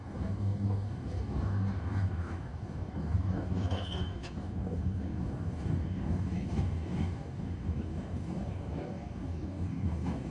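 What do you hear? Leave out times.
Leipzig street trams rolling over the rails.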